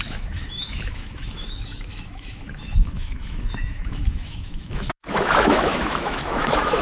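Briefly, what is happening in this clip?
Kayak paddles dipping and splashing, with water trickling off the blades. The first part is quieter, with a run of short high chirps. After a brief cut, the splashing paddle strokes become louder and busier.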